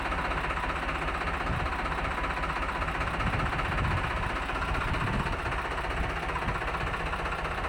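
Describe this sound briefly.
Farmtrac 60 tractor's diesel engine running steadily at idle, a fast, even clatter that never lets up.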